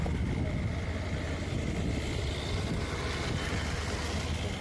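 Steady engine hum with road and wind noise from a vehicle moving along a road, heard from on board.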